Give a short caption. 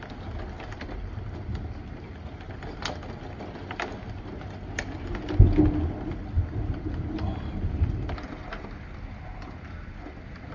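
Thunderstorm rain, with the steady wash of the downpour and irregular sharp ticks of raindrops.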